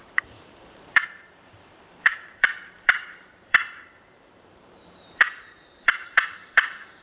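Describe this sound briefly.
Turkey clucks: sharp single notes in irregular runs of one to six, cutting-style, as used to call in a gobbler.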